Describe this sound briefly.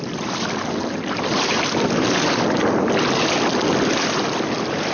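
Shallow lagoon water splashing and washing around feet wading in, with wind on the microphone.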